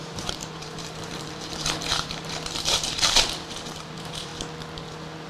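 Foil trading-card pack wrapper crinkling in the hands, with cards rustling as they are shuffled, in clusters of short rustles that are loudest in the middle and die away to a few faint ticks.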